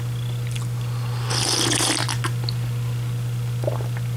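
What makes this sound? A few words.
sipping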